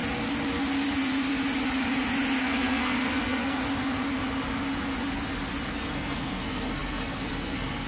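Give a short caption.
Loud, steady machinery din of a container ship's engine room, an unbroken hum.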